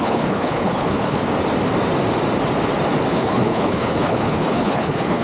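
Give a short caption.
Fast mountain creek rushing over rocks in white-water cascades.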